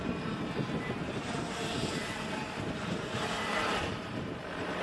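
Two-stroke engines of junior racing karts running at high revs on the track, swelling louder twice as karts go past.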